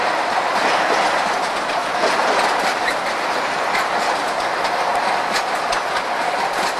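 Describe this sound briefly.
Enclosed car-carrier freight wagons rolling past, their wheels clicking over the rail joints.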